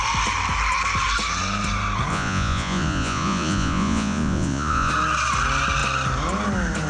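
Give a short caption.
Toyota Corolla AE86 engine revving up and down as the car drifts.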